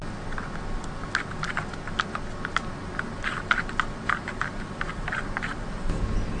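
A small spoon stirring coffee in a paper cup: a run of light, irregular clicks and taps, several a second, stopping about six seconds in.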